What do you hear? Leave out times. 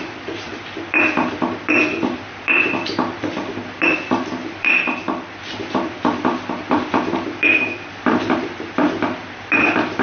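Stone pestle pounding and grinding green chilies in a stone mortar (ulekan in a cobek): irregular knocks of stone on stone, each with a short ringing clink.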